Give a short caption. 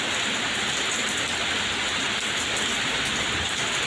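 Steady rain falling on a wet yard: an even hiss with many small drops ticking close by.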